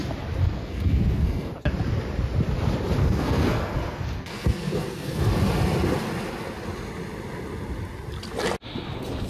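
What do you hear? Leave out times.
Sea waves breaking and washing up the beach in repeated swells, with gusty wind buffeting the microphone.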